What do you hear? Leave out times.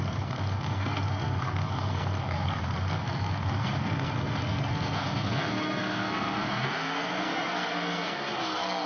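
Pro Outlaw 632 drag cars' 632-cubic-inch V8s running loud and steady on the starting line.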